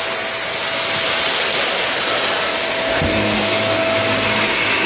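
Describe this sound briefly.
A few scattered knocks and handling sounds.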